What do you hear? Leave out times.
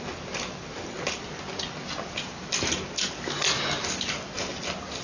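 Close-up eating sounds of a person eating rice by hand: chewing and biting, mixed with sharp clicks and scrapes of fingers working rice against a ceramic plate.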